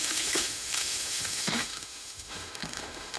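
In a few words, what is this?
rustling grass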